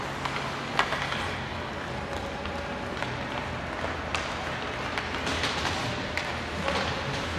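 Ice hockey game in a rink: a steady low hum and haze of noise, broken by scattered sharp clacks of sticks and puck, with faint crowd voices.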